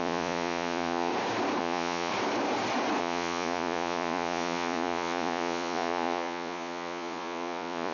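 Yellow Berlin U-Bahn train running along the platform and out of an underground station: a steady rumble of wheels on rails that eases off about six and a half seconds in.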